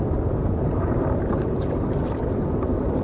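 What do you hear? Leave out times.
Wind buffeting the microphone over open water, with light water lapping and a few small splashes against a plastic kayak's hull.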